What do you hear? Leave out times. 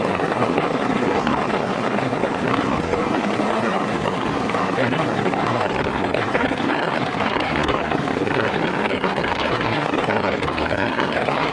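Powered parachute engine and propeller running at a steady, even pitch in flight, with wind rushing over the microphone.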